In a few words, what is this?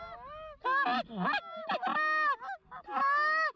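goose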